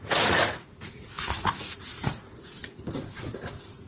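Paper handling: a brief swish as a sheet of scratch paper is slid off the cutting mat, then faint rustles and light taps of small cardstock hearts being picked up and set down.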